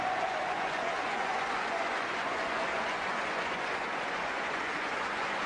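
Large concert-hall audience giving a sustained ovation after an operatic aria: dense, steady clapping that holds at one level throughout.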